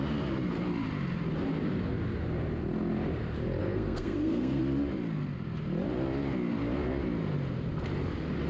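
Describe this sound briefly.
Motocross bike engine revving hard and backing off over and over.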